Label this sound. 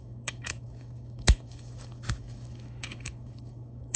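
ratchet socket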